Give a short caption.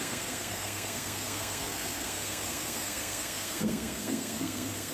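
Many screw-making machines running at once, a steady mechanical noise with a low hum underneath.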